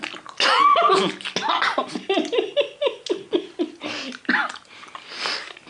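Laughter through a mouthful of food: a loud spluttering outburst about half a second in, then a run of short 'ha' pulses falling in pitch that die away, with quieter breathy sounds after.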